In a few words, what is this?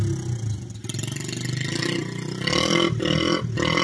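mini bike engine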